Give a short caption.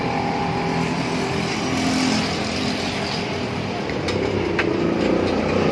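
Steady street traffic noise with engine hum that swells and fades as vehicles pass, and a few sharp clicks of utensils.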